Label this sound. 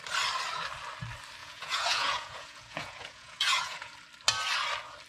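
stirring spoon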